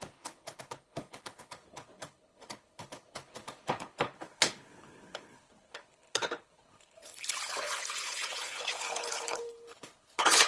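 Kitchen knife chopping rapidly on a cutting board, about five strokes a second, slowing to scattered knocks. Then a tap runs for about two and a half seconds, followed by a short, loud burst of noise near the end.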